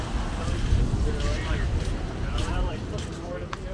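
Passers-by talking, their voices not clear enough to pick out words, over a low rumble of wind on the microphone.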